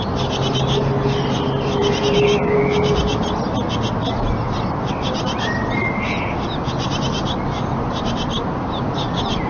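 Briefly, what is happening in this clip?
Great tit nestlings begging.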